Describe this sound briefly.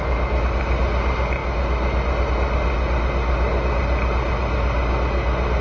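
Pipistrel Virus light aircraft's Rotax 912 flat-four engine and propeller running at steady power, an even drone with no change in pitch.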